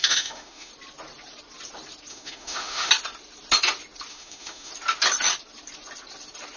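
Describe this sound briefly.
Dishes washed by hand at a stainless steel sink.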